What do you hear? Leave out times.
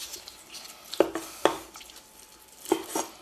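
Chef's knife slicing tender braised beef short ribs on a wooden cutting board, the blade knocking on the board.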